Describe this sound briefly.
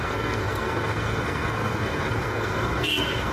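Heavy diesel engine of earthmoving equipment running steadily. Two brief high toots come late on.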